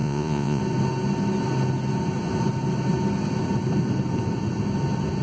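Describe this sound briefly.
Steady cabin drone of a Boeing 757-200 taxiing, heard from a seat over the wing: the engines at low taxi power give an even low hum with a faint higher steady tone above it.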